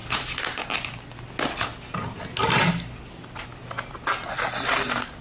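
Hands handling and turning a polystyrene foam shipping box, with a scattered run of small clicks, rubs and rustles from the foam.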